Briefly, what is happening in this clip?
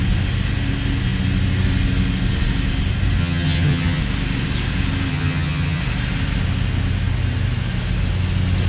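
Steady low rumble with a hum running throughout.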